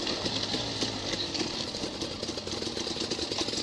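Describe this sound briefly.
Enduro dirt bike engines running.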